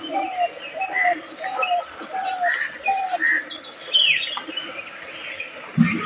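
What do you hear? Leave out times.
Songbirds chirping and calling, with short high chirps, a few falling whistles and a repeating lower note.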